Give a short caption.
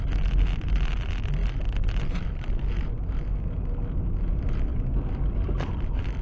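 Loud, steady rumble of a moving car, with road and wind noise, recorded by a dashcam.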